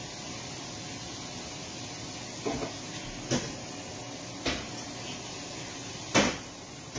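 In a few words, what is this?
kitchen handling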